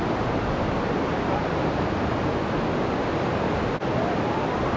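Steady rush of creek water pouring over rocks, an even noise with no break except a brief dip about four seconds in.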